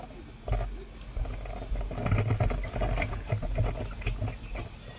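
Low rumble of running fire-engine motors with knocks and rustling from a 2 1/2-inch fire hose line being pulled off the hose bed and dragged, loudest a couple of seconds in.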